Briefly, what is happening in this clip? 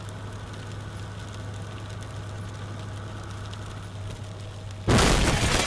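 Car driving on a wet road heard from inside the cabin, a steady road and engine hum.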